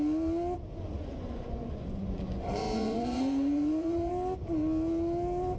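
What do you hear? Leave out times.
Competition car's engine heard from on board.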